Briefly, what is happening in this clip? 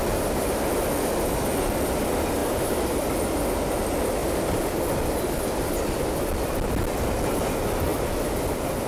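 A freight train of two electric locomotives hauling hopper wagons passes close by.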